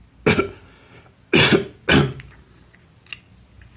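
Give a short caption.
A person coughing.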